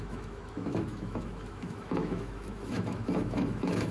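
Wooden spatula scraping and pushing scrambled egg across a ridged non-stick grill plate in irregular strokes, louder near the end. The egg has been cooked without oil and is sticking to the plate.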